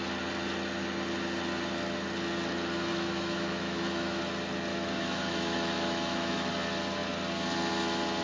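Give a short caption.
Tow truck winch reeling in its cable under load, pulling a stuck vehicle out of mud.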